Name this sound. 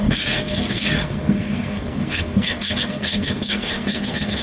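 marker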